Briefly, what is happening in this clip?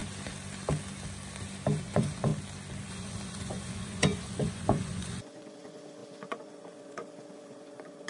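Beef cubes and chopped onion sizzling in a frying pan.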